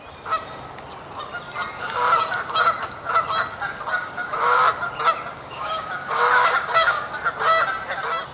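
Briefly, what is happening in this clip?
Birds calling.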